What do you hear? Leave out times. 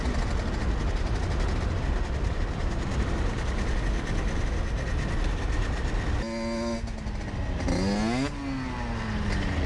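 Generic Trigger SM 50's 50cc two-stroke engine through an aftermarket exhaust, ridden hard and running loud at high revs with wind rushing over the microphone.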